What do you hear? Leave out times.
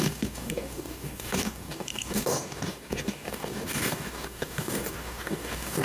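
Old, crumbling foam padding being cut and torn away from a bucket seat's metal spring frame with hand tools: irregular crackles, tearing, and clicks and scrapes of the tools and springs.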